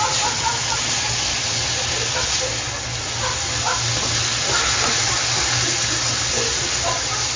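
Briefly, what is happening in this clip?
Chicken pieces frying in a metal wok with chopped onion and garlic: a steady sizzling hiss with small crackles, while a spatula stirs and turns the meat.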